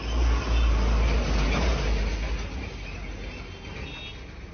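Street traffic: a motor vehicle passes close by. Its low engine rumble and road noise swell about half a second in and fade away after about two and a half seconds.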